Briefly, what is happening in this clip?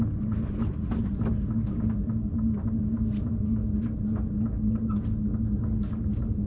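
Sailboat's engine running steadily with a low, even hum.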